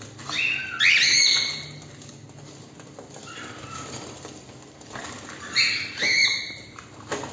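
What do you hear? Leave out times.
Several cockatiels calling.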